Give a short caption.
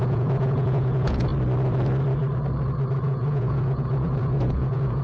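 Loud, steady wind rumble on the microphone of a bicycle-mounted camera riding along a paved road, mixed with road noise, with a constant low hum and no break.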